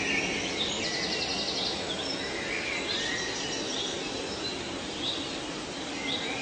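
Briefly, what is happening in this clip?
Nature ambience of many birds chirping and calling over a steady background hiss.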